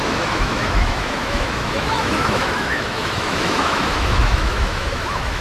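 Baltic Sea surf washing onto the beach. Wind buffets the microphone, most strongly in the second half, and faint distant voices of people on the beach are heard.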